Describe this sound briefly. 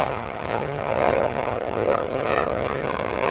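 F-16 Fighting Falcon's single jet engine running in afterburner during a demonstration pass.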